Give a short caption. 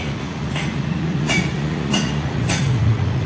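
Half a dozen light, sharp clicks and clinks at irregular intervals, from small tools or meter probes being handled on the workbench, over a steady low hum.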